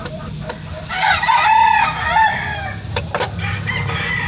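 A rooster crowing once, a pitched call of about a second and a half beginning about a second in, over a steady low hum, with a few sharp clicks.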